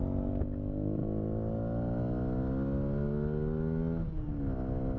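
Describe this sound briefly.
Yamaha Y15ZR's 150 cc single-cylinder four-stroke engine under way, accelerating.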